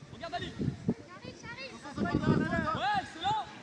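Several high-pitched voices shouting and calling out, loudest from about two to three and a half seconds in.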